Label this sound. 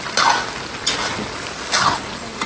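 pot stirring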